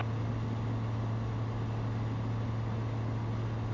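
The 100-hp Rotax 912ULS four-cylinder engine and propeller of a Zenith STOL CH701 light airplane running steadily at climb power just after takeoff, heard inside the open-view cabin as an even drone with a constant low hum.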